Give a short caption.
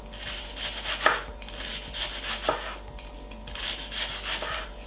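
Kitchen knife slicing a red onion on a wooden chopping board.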